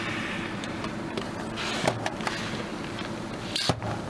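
Car tyre rolling over full aluminium soda cans: a hiss of soda spraying from a burst can, then several sharp cracks and pops as the cans are crushed, the loudest near the end. A steady low engine hum runs underneath.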